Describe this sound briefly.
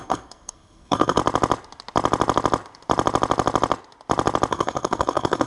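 Dye DM13 electropneumatic paintball marker firing.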